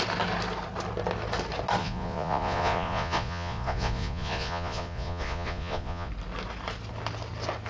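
Rustling and small clicks of a string of Christmas LED lights being folded by hand and packed into its small cardboard box, with one sharper click about one and a half seconds in.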